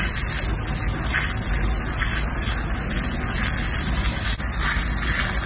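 A thin jet of water from a small jetted hose tip sprays steadily against the corner of a sliding door's threshold and the deck beside it. This is a water test to find where rain gets in under the threshold.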